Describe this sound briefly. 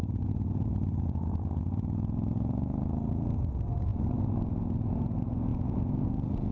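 Cruiser motorcycle engine running under way at road speed, its note rising several times as the rider accelerates and dropping back between shifts.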